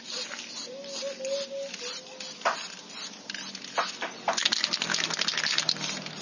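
Pilox aerosol spray-paint can hissing as black paint is sprayed onto a high-heeled shoe. The spray comes in short bursts, a few a second, then runs as one longer spray for about a second and a half, starting about four and a half seconds in.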